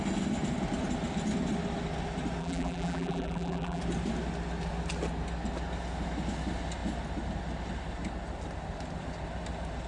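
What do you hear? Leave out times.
A train's steady engine drone at the station.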